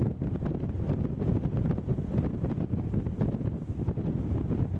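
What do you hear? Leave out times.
Strong wind buffeting the microphone in gusts, a heavy low rumble, with rough surf washing over rocks beneath it.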